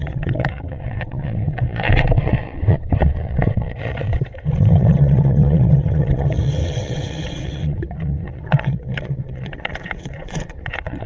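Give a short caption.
Scuba regulator breathing heard underwater.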